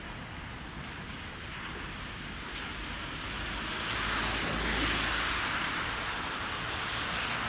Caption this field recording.
I often pass near railroad tracks and I regret not having my recorder with me, but this time, I did. There is a sense of expectative given by the sound signal of the barrier. The train is just two carriages long, so there isn't much rhythmic track noise, but...finally got it :) Recorded with Superlux S502 Stereo ORTF mic and a Zoom F8 recorder.